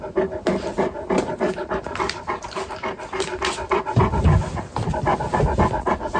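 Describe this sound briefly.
A Great Pyrenees panting steadily, in quick short breaths.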